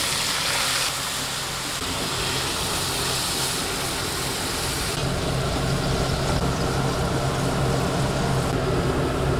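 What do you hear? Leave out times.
Whole sunfish frying in oil in a wok, sizzling and spattering over a steady low hum.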